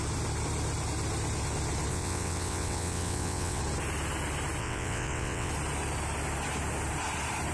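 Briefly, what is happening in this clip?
A heavy engine idling steadily, a low even hum that does not change.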